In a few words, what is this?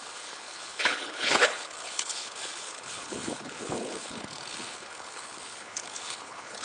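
BMX bike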